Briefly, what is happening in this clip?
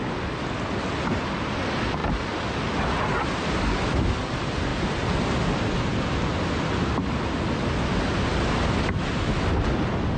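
Whitewater rapids rushing loudly and splashing around a whitewater kayak, heard close up from the boat.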